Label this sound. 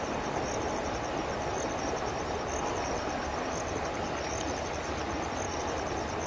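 insect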